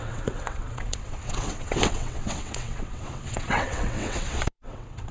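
Footsteps on carpet and handling noise, with scattered light clicks and rustles and a louder stretch about two seconds in. The sound drops out completely for a moment near the end.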